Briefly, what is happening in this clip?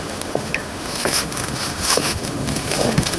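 Wood campfire crackling, with irregular sharp pops and snaps over a low steady hiss.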